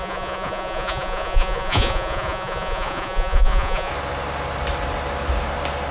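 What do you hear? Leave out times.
Trading cards and a clear plastic card holder being handled and set down on a tabletop.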